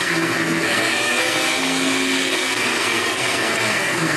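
Electric mixer grinder (mixie) running loud and steady with a steel jar of watermelon chunks, its motor pitch wavering slightly. This is a timed run to pulp the watermelon flesh while leaving the seeds whole.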